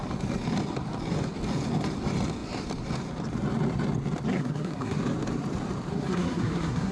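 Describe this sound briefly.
Dog sled running along a packed snow trail behind a husky team: a steady rough scraping and hissing of the runners over the snow, with small knocks from the sled.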